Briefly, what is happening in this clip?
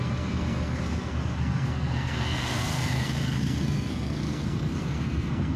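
Road traffic.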